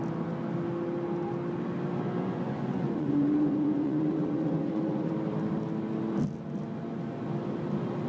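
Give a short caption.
Porsche Cayman S flat-six engine at full throttle, near 7,000 rpm in third gear, heard from inside the cabin over tyre and road noise.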